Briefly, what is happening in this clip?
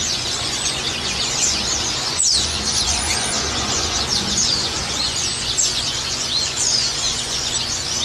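White-eye (pleci) calling.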